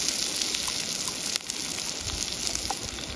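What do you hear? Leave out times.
Food frying in hot oil in a pan, with a steady sizzle and a few sharp clicks of a utensil against the pan while it is stirred.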